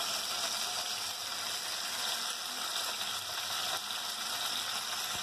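Curd-marinated paneer pieces sizzling in hot oil in a nonstick pan: a steady high hiss with a few faint pops, the curd in the marinade making the oil splutter.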